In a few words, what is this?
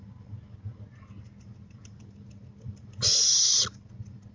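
barn owl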